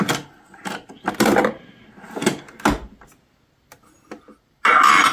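Several separate knocks and clatters of household objects being handled, with a short scraping or rustling burst near the end.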